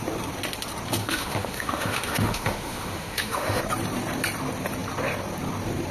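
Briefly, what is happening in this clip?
Close-up chewing of a mouthful of rice and mutton curry eaten by hand, with many irregular sharp mouth clicks.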